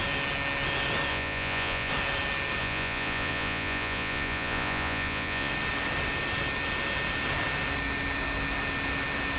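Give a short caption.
Multiplex FunCub radio-controlled model plane heard from a camera on board: the electric motor and propeller whine over a steady rush of air.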